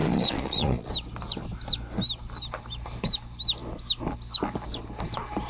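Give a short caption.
Newly hatched chicken chicks peeping in an incubator.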